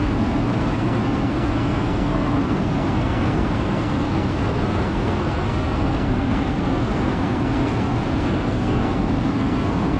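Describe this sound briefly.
Harley-Davidson Road King's V-twin engine cruising steadily, mixed with constant wind and road rush. The pitch holds with no gear changes or revving throughout.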